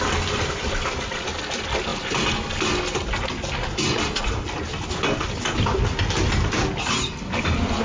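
Milk pouring from a calf milk cart's hose nozzle into stainless steel feeding bowls, a steady splashing fill, with irregular sharp knocks throughout.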